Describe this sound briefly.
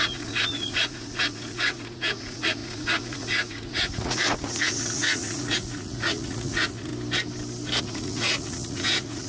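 Outdoor AC condensing unit running with a steady low hum while the system is pumped down.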